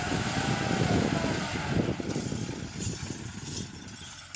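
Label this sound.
tractor engine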